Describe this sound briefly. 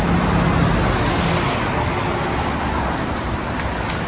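Road traffic on a busy street.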